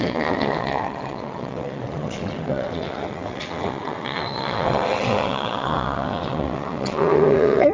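Busy street traffic noise: vehicles running and moving around a minibus station, with people's voices in the background.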